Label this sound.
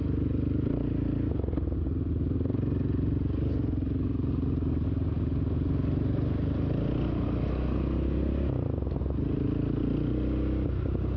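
ATV engine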